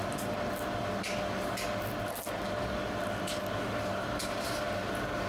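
Steady machine hum with a low drone and a faint higher tone, with a few faint light clicks scattered through.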